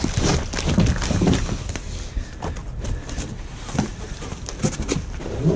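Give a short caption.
Large corrugated cardboard box being handled and shifted on wooden decking: irregular rustling, scraping and dull knocks of the cardboard, mixed with footsteps on the deck boards.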